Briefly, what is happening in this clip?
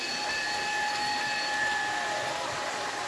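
Model train running past on a layout.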